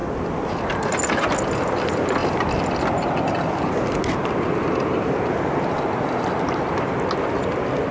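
Steady low background noise, a single knock about a second in, then near the end a hooked northern pike thrashing and splashing briefly at the water's surface as it is reeled in.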